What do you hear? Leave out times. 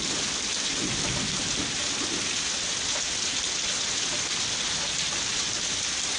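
Steady rain hissing throughout a thunderstorm.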